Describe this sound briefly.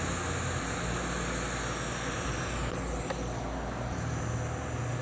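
TIG welding arc on a carbon steel pipe socket fitting: a steady hiss over a low hum as the joint is tacked.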